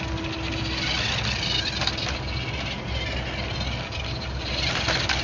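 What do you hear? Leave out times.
Small wheeled robot driving over pavement: a steady motor hum with its wheels rolling, and a few sharp clicks and knocks as it bumps along.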